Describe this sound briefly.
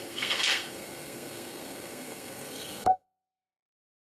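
A fizzy cola-like drink poured over ice in a glass.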